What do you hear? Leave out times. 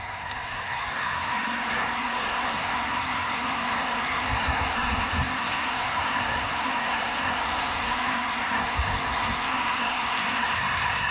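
HOYOMA HTHG-2000C 2000 W heat gun running and blowing hot air: a steady fan whir with a motor whine.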